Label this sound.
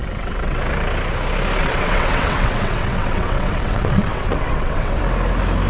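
vehicle engine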